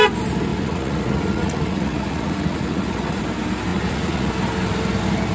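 A vehicle horn gives two short, loud beeps right at the start, then a steady low drone carries on.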